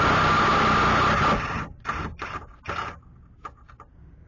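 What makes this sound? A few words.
impact wrench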